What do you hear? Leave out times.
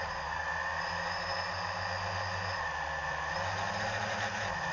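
Quadcopter drone's propellers and motors whirring steadily in flight, a constant whine over a rushing noise.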